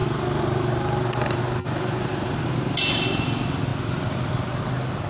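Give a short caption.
A steady low engine hum.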